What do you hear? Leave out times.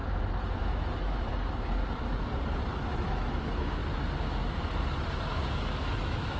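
Steady low rumble of idling trucks and traffic in a truck stop lot.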